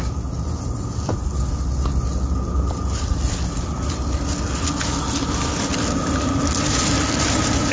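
Thin silver foil film of a hot-air balloon envelope crinkling and rustling as it is handled, with a few scattered crackles and more rustle near the end, over a steady low rumble.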